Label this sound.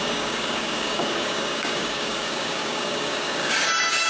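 band saw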